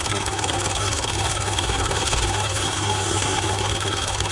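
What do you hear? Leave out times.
Steady mechanical hum with a fixed low drone and a hiss, unchanging throughout: a Super 8 film projector running.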